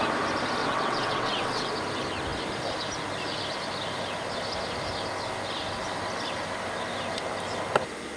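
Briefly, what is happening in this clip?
A vehicle passing by.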